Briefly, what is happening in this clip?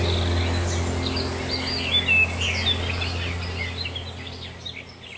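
Small birds chirping and twittering over a low, steady drone.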